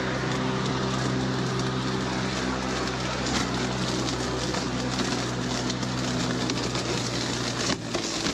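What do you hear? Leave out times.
Cordless electric push lawn mower running steadily while cutting dry grass: a constant motor and blade hum with a grassy hiss over it.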